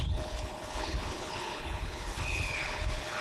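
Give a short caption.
Outdoor birds calling.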